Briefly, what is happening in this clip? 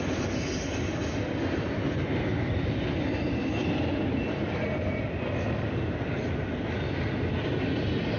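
Double-stack container well cars rolling past: a steady rumble of steel wheels on rail, with some faint high wheel squeal.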